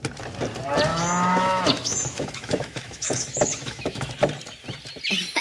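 A cow moos once, a long call about a second in, with birds chirping and scattered short clicks and knocks.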